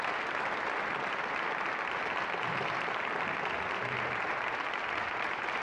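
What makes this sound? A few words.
applause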